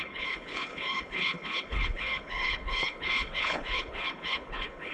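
Bird of prey calling in a rapid, steady series of short, harsh notes, about four a second: an alarm call that the hikers take for a bird defending a nearby nest.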